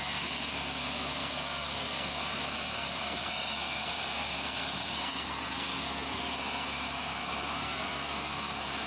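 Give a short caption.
Heavy crane tow truck's engine running steadily.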